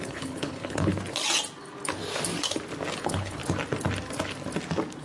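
A hand beating thick ground urad dal batter in a steel bowl to aerate it, with irregular wet slaps and squelches and bangles clinking against each other and the bowl.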